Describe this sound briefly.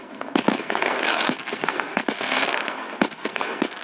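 Fireworks going off in quick succession: many sharp bangs and crackles.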